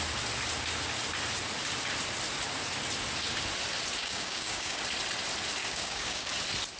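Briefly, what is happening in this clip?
Heavy rain pouring steadily, a dense patter of drops hitting a concrete surface.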